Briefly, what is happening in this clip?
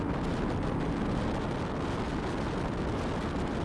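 Moving bus heard from an open window: wind buffeting the microphone over the steady drone of the bus engine and road noise.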